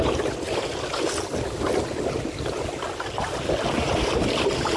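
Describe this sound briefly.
Wind buffeting the microphone and choppy waves washing against a small open boat's hull, with scattered irregular knocks.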